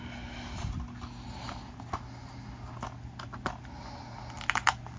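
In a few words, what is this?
plastic wrap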